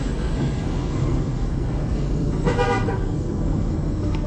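Steady rumble of a car driving at low speed, with one short vehicle-horn toot about two and a half seconds in.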